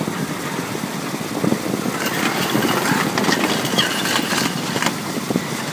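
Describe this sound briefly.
Rollers of a long roller slide rumbling and rattling steadily under a rider sliding down fast.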